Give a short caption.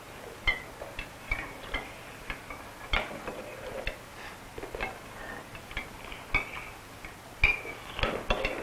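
Cutlery and dishes clinking at a meal table: irregular sharp clicks of knives and forks on plates, some with a short high ring.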